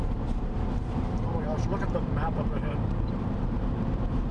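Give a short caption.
Steady road and engine noise of a car driving at highway speed, heard from inside the cabin.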